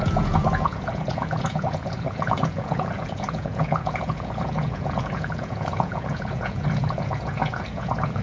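Coconut milk bubbling at a simmer in a pot of fish pieces, a dense, irregular run of small pops and blips.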